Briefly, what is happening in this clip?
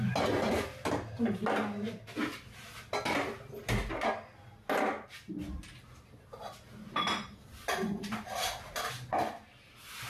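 Kitchen utensils, pots and containers clinking and knocking as they are handled on the counter and stove: scattered sharp clinks at uneven intervals, a few ringing briefly like metal.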